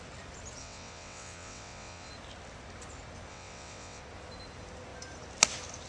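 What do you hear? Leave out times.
A golf club striking the ball off the tee.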